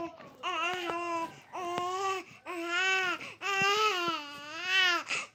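A six-month-old baby calling out in a string of about seven long, drawn-out vowel sounds, each under a second, with short breaths between them.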